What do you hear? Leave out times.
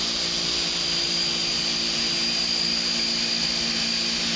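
CNC milling machine spindle driving an end mill through a full-slot cut in metal.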